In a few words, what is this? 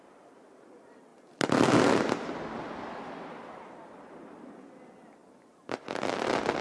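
fireworks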